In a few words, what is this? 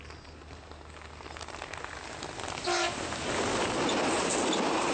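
train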